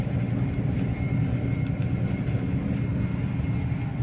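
A cargo ship's engine running with a steady low hum, heard on board while the ship manoeuvres out of harbour.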